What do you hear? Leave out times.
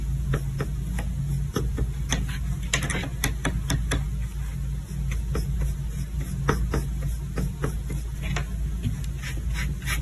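Watercolour paintbrush rubbing and scrubbing on paper and on the paint palette in short, faint strokes.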